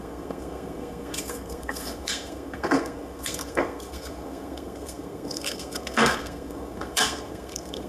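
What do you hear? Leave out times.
Spoon and chopsticks clinking and tapping irregularly against a soup bowl and dishes, with quiet chewing between the clinks, over a low steady hum.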